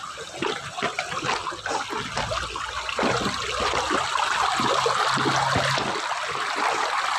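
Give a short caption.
Shallow rocky stream running over stones, with footsteps crunching on gravel and rocks.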